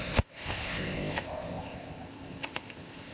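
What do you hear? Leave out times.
A motor vehicle's engine and road noise, running continuously.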